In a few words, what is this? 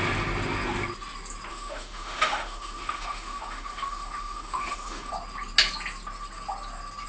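water dripping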